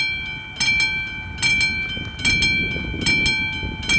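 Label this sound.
crossing bell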